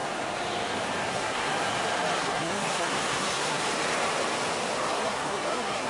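Steady, even rushing hiss of background noise, like wind or air noise on the microphone, with no distinct events.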